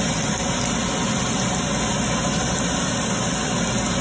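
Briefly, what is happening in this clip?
Floured chicken pieces frying in hot oil in a stainless steel sauté pan: a steady sizzle with a few faint pops over a low, even hum.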